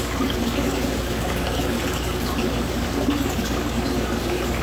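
Water running steadily through an aquarium rack's PVC drain plumbing into a common sump, a continuous trickling rush with a faint low hum underneath. One small click a little past three seconds in.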